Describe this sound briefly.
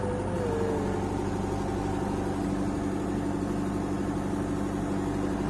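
Excavator's diesel engine running steadily, heard from inside the operator's cab.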